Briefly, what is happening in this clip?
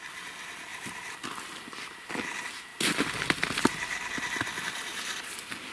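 Footsteps on a snowy forest floor, with twigs and brush crackling underfoot.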